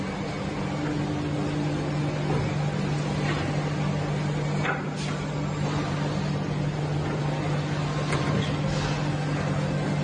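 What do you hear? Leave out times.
Steady machine noise and low hum from a multi-spindle CNC wood milling machine, broken by a few sharp clicks.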